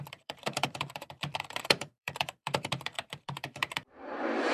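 Computer keyboard typing: a quick, irregular run of key clicks. Near the end the clicks stop and a rising whoosh swells up.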